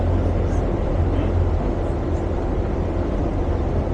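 Tour boat's engine running steadily while cruising, a low, even drone heard on board.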